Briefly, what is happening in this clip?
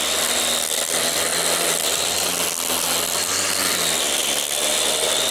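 Black & Decker cordless electric string trimmer running steadily as it cuts grass along a concrete edge, a motor whine with a high hiss whose pitch wavers slightly.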